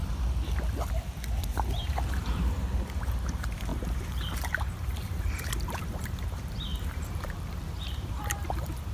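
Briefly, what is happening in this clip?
A pig snuffling and slurping with its snout in a muddy, hose-fed puddle, with small wet clicks and splashes.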